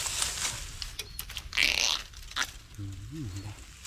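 Dry bamboo twigs and leaf litter crackling and snapping as wild bamboo shoots and dry branches are handled in a thicket, with a short hissing rustle about two seconds in. A brief hummed voice sound comes near the end.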